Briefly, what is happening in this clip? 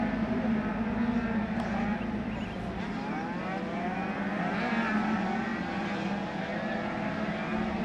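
A pack of 50cc two-stroke racing scooters running together, many engine whines rising and falling in pitch as they brake and accelerate through the corners, over a steady low drone.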